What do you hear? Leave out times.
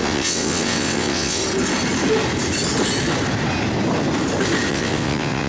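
Florida East Coast Railway freight train rolling past at close range: a loud, steady rumble and clatter of steel wheels on the rails as the freight cars go by.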